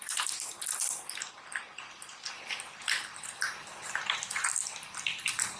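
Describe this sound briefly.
Bengal kitten crunching and chewing hard dried cod.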